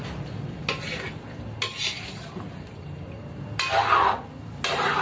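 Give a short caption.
Metal ladle stirring chunky pork menudo in a thin steel wok, scraping against the pan in about five separate strokes.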